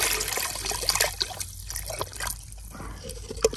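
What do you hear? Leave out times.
Water splashing and trickling as hands work a rusty pipe set in a shallow pool of spring water, with small knocks against the rocks.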